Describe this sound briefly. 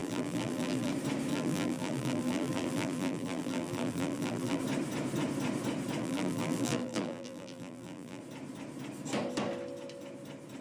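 Kuhn self-contained air power hammer striking hot steel.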